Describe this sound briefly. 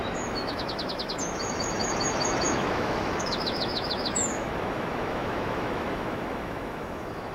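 Outdoor nature ambience: a steady rushing background with small birds chirping.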